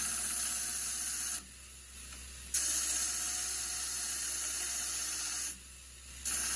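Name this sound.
belt grinder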